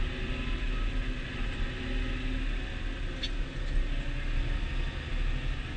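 Massey Ferguson 6480 tractor's six-cylinder diesel engine running steadily under way, a low rumble, with a short tick about halfway through.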